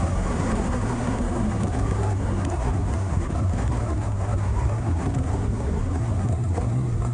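Holden Torana race car's engine heard from inside the cabin, loud and running at fairly steady revs, its pitch rising slightly near the end.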